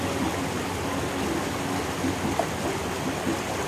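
River water rushing steadily over a low weir, a continuous even wash.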